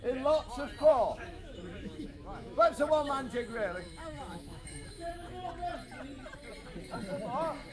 This is the sound of the Kennet Morris Men performing a one man jig at the Goring Heath Almshouses as part of their May Morning celebrations. This Morris side have been performing here for sixty years.